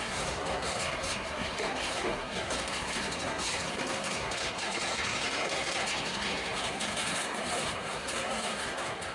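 Covered hopper cars of a freight train rolling slowly past: a steady rumble of steel wheels on rail with frequent clicks and clanks.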